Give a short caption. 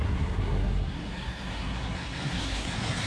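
Traffic on a rain-soaked road: car tyres hissing through standing water as vehicles pass, over steady rain and a low rumble.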